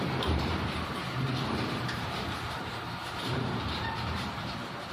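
Heavy truck driving up a roll-on/roll-off ferry's steel loading ramp, its diesel engine a steady low rumble.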